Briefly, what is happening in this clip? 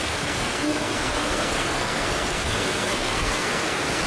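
A steady hiss of background noise with irregular low rumbles coming and going; no one speaks.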